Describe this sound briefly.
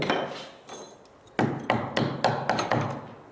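Small hammer striking on the plank bottom of a wooden river boat.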